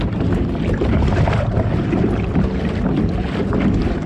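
Water sloshing and slapping against a kayak hull on open ocean, with wind buffeting the microphone.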